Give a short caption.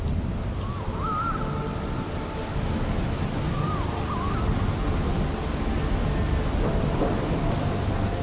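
Thunderstorm: deep rolling thunder over steady rain.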